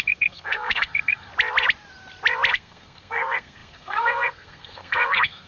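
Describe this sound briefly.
Quail calling over and over in fast runs of short, harsh notes.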